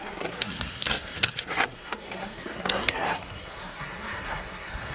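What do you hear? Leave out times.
Mountain bike riding fast over a rough dirt trail: tyres running on dirt and rock, and the bike knocking and rattling over bumps many times, with wind on the microphone.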